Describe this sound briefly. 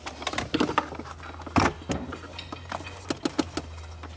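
Small screwdriver working on the metal compression clamp of a shift boot: irregular light clicks, taps and scrapes of metal and plastic, with a couple of sharper clicks, over a steady low hum.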